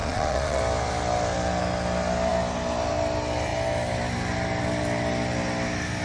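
An engine running steadily with an even, unchanging hum.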